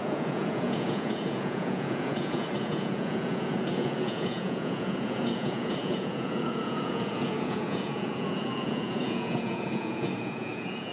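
R160B subway train pulling into a station and braking, with a steady rumble and rhythmic clicks of the wheels over rail joints. A high-pitched whine comes in over the last few seconds as it slows toward a stop.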